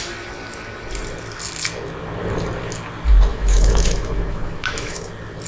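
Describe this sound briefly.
A spatula scooping soft almond cream and scraping it into a baked tart shell, with small clicks and scrapes.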